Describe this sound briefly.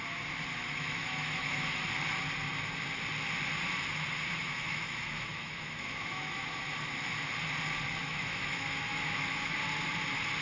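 Can-Am Renegade 800 ATV's V-twin engine running under way at speed.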